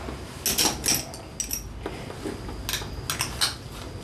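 Metal buckle of a Kreepsville 666 bat belt clinking and jingling as the belt is fastened around the waist: a series of short, sharp metallic clinks.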